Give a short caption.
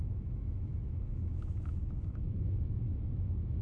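Steady low rumble of a Volkswagen car's engine and tyres heard from inside the cabin while it drives.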